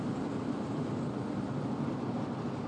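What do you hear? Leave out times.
Freight train of open coal wagons rolling past, a continuous loud rumble and rattle of wheels on rail.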